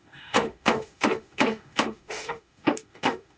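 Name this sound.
knocking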